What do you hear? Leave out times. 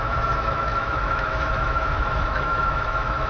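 FarmDroid FD20 field robot driving along a crop row: its electric drive motors give a steady whine over a low rumble and the rattle of the weeding tools through the soil.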